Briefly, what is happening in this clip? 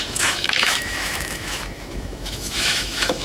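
Handling noise from an old, dirt-caked plastic rotary dial telephone: scattered rubbing, scraping and light knocks as it is turned over and set down.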